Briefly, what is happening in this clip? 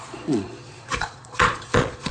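A spoon knocking and scraping against a glass mixing bowl as thick cookie dough is stirred.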